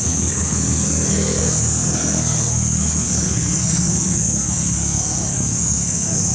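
Steady, unbroken high-pitched drone of an insect chorus, over a low background rumble.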